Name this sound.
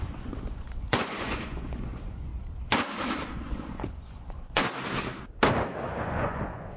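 pistol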